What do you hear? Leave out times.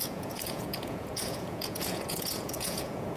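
Poker chips clicking together as a player handles a stack at the table: a run of short, sharp, irregular clicks over a faint steady room hum.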